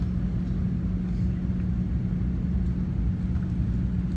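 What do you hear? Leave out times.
Steady cabin drone of an Airbus A380 airliner on the ground after landing, a low rumble with a constant hum and a few faint clicks and knocks.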